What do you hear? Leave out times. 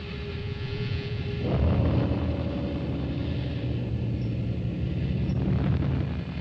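Volcanic eruption rumbling.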